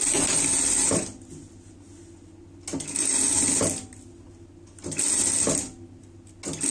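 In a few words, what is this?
sewing machine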